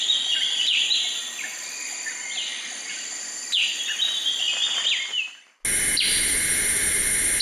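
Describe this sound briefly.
Black-headed bulbul calls: quick runs of short, high, falling notes.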